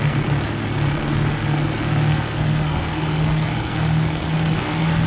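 2001 Ford 7.3L Power Stroke V8 turbodiesel running steadily as the truck is driven, a steady drone whose pitch creeps slightly higher.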